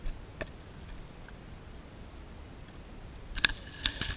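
Sharp clicks and rattles picked up underwater by a camera rigged on a bottom-fishing line as it moves over a rocky bottom: a few faint ticks at first, then a dense cluster about three and a half seconds in.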